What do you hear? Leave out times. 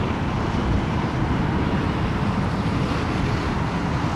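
Steady outdoor engine rumble.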